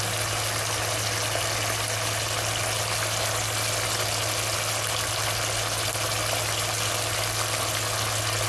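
Meatballs and pineapple chunks simmering in an oyster-sauce and pineapple-juice sauce in a pan: a steady bubbling sizzle over a constant low hum.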